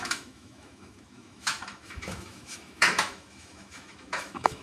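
Aluminium ladder knocking and clanking as it is climbed or handled: several sharp knocks about a second apart, with a brief squeak near the end.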